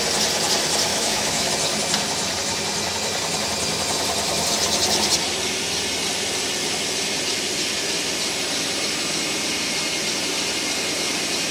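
Rotovac rotary carpet extractor scrubbing carpet: a steady machine whir with a strong hiss of suction and spray. The hiss turns a little duller about five seconds in.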